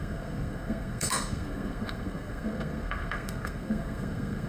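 Sharp little metal clicks of needle-nose pliers working a wheel axle free from a toy car's diecast metal baseplate: a quick double click about a second in, then two lighter clicks about three seconds in.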